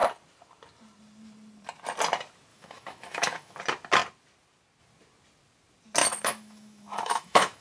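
Small metal chainsaw parts clinking and rattling in a plastic parts tub as a hand rummages through it, in several short bursts with pauses between.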